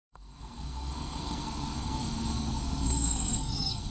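Road traffic: a vehicle running close by, a steady rumble with hiss that cuts in suddenly, with brief faint high squeals about three seconds in.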